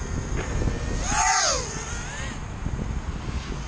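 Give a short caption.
Brushless motors of a micro 113 mm quadcopter (Racerstar 1306 motors on a 3S battery) whining, the pitch wavering up and down with the throttle.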